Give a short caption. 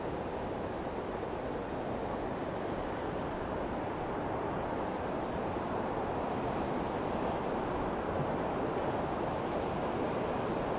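Rushing white-water river, a steady roar of fast water over rocks.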